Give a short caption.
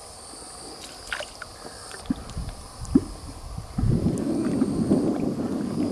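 Night insects chirring steadily in high-pitched pulsing trills, with scattered faint clicks.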